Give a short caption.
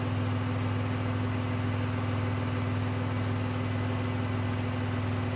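Hoover Dynamic Next front-loading washing machine in its loud final spin: the drum turns at speed with a steady deep hum and a steady whine over it.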